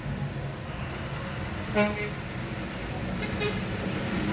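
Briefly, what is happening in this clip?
Low, steady engine and traffic rumble heard from inside a car.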